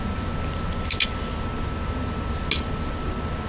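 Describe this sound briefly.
A few sharp plastic clicks and taps as toy wrestling figures are handled in a toy ring.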